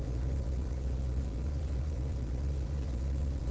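Steady low machine hum with a faint high-pitched whine from a running clinical chemistry analyzer, the Siemens Dimension EXL 200.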